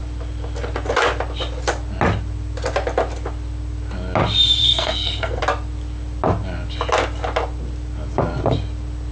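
Batteries being pulled from a portable cassette boombox's battery compartment and set down on a desk one at a time: a string of sharp clicks and knocks a second or two apart, with a short rattle about halfway through.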